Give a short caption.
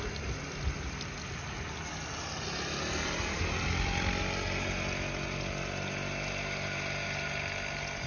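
A group of motorcycles and scooters riding past one after another, engine notes swelling as each passes and fading away.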